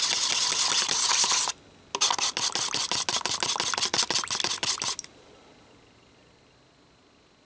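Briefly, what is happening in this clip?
Two-part epoxy resin being stirred briskly with a wooden dowel in a paper cup, the stick scraping round the cup's side and bottom in quick strokes.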